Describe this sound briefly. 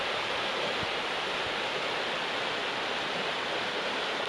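Clear mountain stream rushing over stones, a steady wash of running water.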